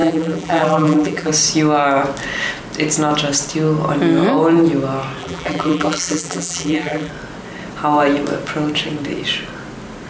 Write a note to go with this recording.
Nothando Mpofu, the station’s community liaison and advocacy officer tells about the challenges of women in the media.